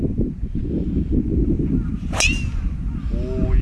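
A golf driver strikes the ball off the tee with one sharp crack about two and a half seconds in, followed by a brief ringing tail.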